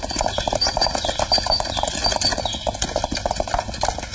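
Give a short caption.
Hooves of several horses clip-clopping in a quick, continuous patter as they pull a carriage and a covered wagon.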